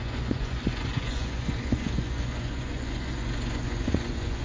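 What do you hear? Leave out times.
ACE Hydra pick-and-carry crane's diesel engine running steadily while the hydraulic control levers are worked under a load of about 6 tonnes.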